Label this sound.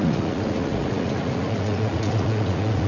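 appliance hum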